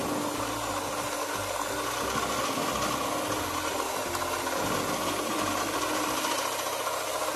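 Electric hand mixer running steadily, its beaters churning a mix of yogurt, vanilla ice cream and pomegranate seeds in a tub.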